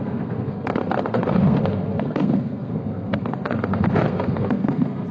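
Aerial fireworks display: shells bursting in quick runs of bangs and crackles, one run about half a second in and another from about three seconds in.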